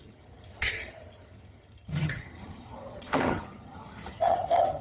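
Metal wire whisk being pulled apart and cut with pliers: a few separate sharp clicks and knocks, two of them with a dull thud, about a second apart.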